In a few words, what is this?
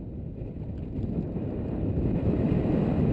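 mountain bike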